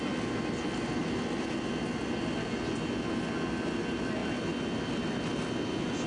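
Boeing 737 jet engines heard from inside the passenger cabin: a steady, loud roar with thin high whining tones running over it.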